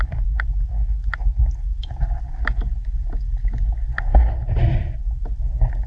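Sound heard through a camera held underwater beside a kayak: a steady, muffled low rumble of water with irregular clicks and knocks and a few short sloshing bursts, the loudest knock about two thirds of the way in.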